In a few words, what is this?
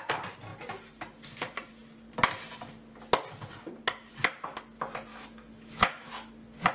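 chopping and frying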